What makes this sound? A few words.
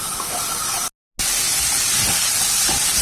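frying onions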